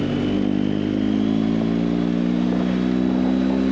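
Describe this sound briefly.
Motorcycle engine running at road speed, its pitch drifting slowly up and down over a steady rush of wind and road noise.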